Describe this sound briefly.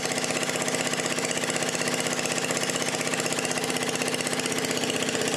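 Onan generator's small gasoline engine running steadily, fed by a newly fitted vacuum-operated fuel pump in place of its failed mechanical pump, showing that the swap works.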